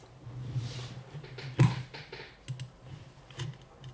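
Computer mouse and keyboard clicking and tapping at a desk, a scattering of short clicks with one sharper, louder click a little under two seconds in.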